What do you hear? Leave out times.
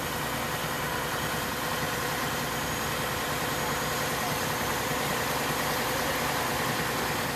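Boat engine running steadily under way, mixed with rushing noise.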